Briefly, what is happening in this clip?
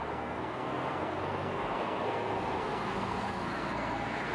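Road traffic crossing a bridge.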